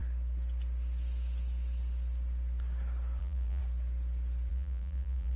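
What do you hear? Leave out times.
Steady low electrical mains hum in the recording, unchanging throughout, with a few faint soft noises now and then.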